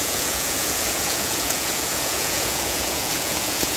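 River water rushing over rocks, a steady even noise.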